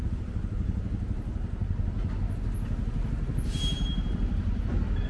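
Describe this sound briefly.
City street traffic: a steady low rumble that grows louder.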